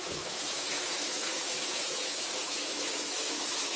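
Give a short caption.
Shower head running, spraying a steady stream of water onto a tiled shower floor.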